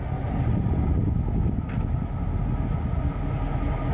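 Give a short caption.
EMD GP38-2 diesel locomotive's 16-cylinder two-stroke engine running with a steady low rumble and a thin steady whine as the unit moves off through the yard.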